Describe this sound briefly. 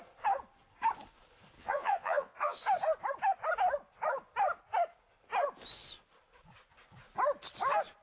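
Hunting dogs barking in quick, continuous, overlapping barks: baying at a wild boar they have brought to a stand.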